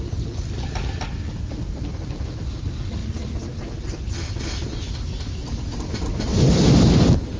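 Microphone handling noise as a boom mic stand is repositioned: low rumble with scattered small clicks, then a loud burst of rubbing noise lasting under a second near the end.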